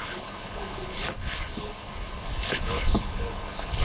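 Chef's knife slicing cooked meat on a wooden cutting board, the blade knocking on the board four times at irregular intervals about a second apart.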